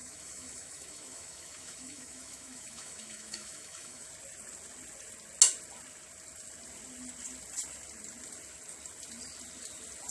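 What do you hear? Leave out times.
Almond-filled briouat pastries frying in a pan of oil: a steady, quiet sizzle, with a few sharp clicks.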